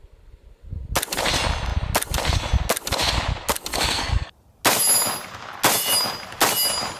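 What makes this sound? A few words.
gunshots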